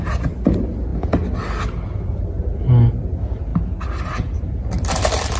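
A few light clicks from items handled in a foam-lined plastic carrying case, then plastic wrapping rustling and crinkling from about four and a half seconds in.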